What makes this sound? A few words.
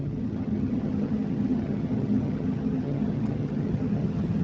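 hum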